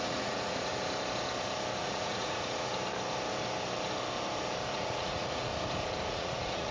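DLE 50cc two-stroke gas engine and 22x8 propeller of a 27% Extra 330S RC aerobatic plane in flight, droning steadily at a constant throttle.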